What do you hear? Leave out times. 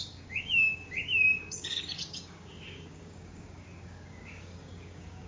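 Male Eurasian blackbird singing: three fluty, warbling phrases, each ending in a high, squeaky twitter.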